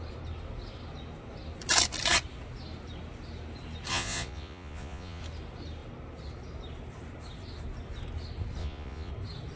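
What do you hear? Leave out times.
Hands rustling and pulling at the old torn stuffing and fabric under an antique upholstered chair seat, with a few sharp clicks or snaps along the way, over a steady low rumble.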